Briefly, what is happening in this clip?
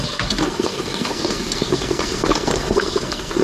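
Pot of heavily salted water at a rolling boil with yabby tails in it, bubbling with many short, irregular pops and clicks over a low rumble.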